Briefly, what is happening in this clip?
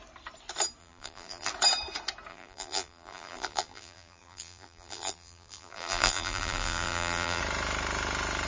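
Mini tractor's single-cylinder diesel engine being readied by hand, with scattered clicks and knocks.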